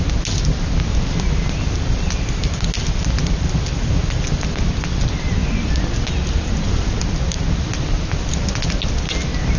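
Wood campfire crackling: sparse, irregular sharp pops and snaps over a low steady rumble.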